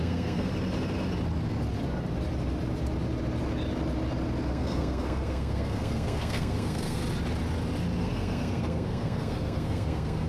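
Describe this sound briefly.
Cabin noise of a Volvo B7LA Wright Eclipse Fusion articulated bus on the move: a steady low engine and road rumble whose pitch drifts up and down, with faint, short high-pitched squeals coming and going.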